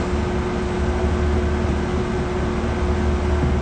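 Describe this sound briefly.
Steady electric motor hum: one constant mid-pitched tone over a low drone, with no changes in speed.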